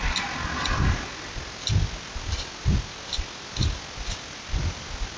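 Computer mouse button clicking: about eight faint single clicks at uneven intervals of roughly half a second to a second, as points of a curve are placed. Dull low thumps come in between.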